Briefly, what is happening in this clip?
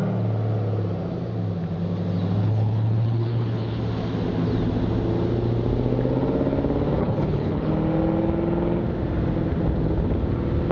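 Holden Commodore SS wagon's V8 running through a 2.5-inch X-Force mild-steel exhaust while driving.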